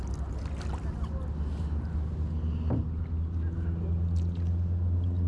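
Sounds from a plastic kayak on the water: a steady low rumble with a single knock about three seconds in. A faint steady droning tone comes in during the second half.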